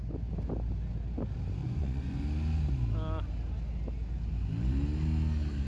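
City street traffic: a steady low rumble of engines, with vehicles rising and falling in pitch twice as they pull away and ease off.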